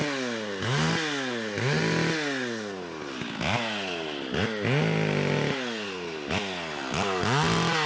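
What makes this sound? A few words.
chainsaw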